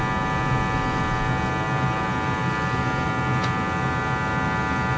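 Solid-state Tesla coil running at low input voltage, its small streamer breakout at the top terminal giving a steady, even buzz.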